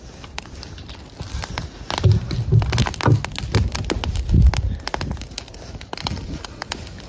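Wood fire crackling in an open steel fire pit, with scattered sharp pops and snaps. A few heavier thumps come in a cluster a little over one and a half seconds in and again near the middle.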